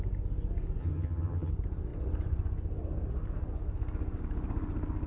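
Steady low engine drone with a rumble underneath, and a humming tone that grows louder near the end.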